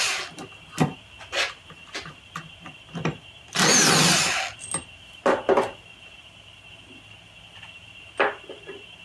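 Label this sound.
cordless drill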